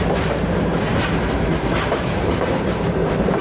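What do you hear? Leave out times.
Freight train of open gondola wagons rolling past close by: a steady rumble of steel wheels on rail.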